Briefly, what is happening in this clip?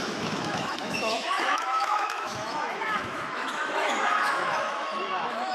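Sounds of a basketball game in progress: a basketball bouncing on the court as it is dribbled, with young players and courtside spectators shouting.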